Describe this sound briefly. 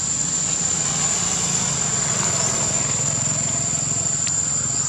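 Steady, high-pitched insect drone that runs on without a break, over a low background rumble.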